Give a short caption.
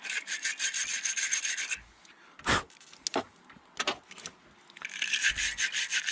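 Wire bristles of a battery-terminal cleaning brush scraping inside a battery cable clamp as it is twisted back and forth in quick strokes, cleaning corrosion off the clamp's contact surface.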